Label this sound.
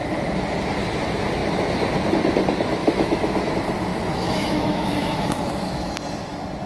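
train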